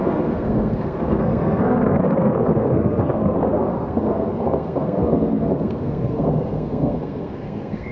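Long rolling rumble of thunder, loud from the start, then slowly dying away over the last two seconds or so, with rain falling.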